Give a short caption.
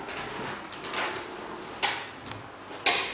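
A door being handled and opened: several sharp knocks and clicks from the door and its latch, with footsteps on a hard floor.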